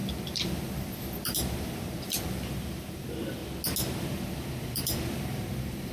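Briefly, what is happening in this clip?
Computer mouse clicks, about a dozen sharp clicks scattered at irregular intervals, several coming in quick pairs.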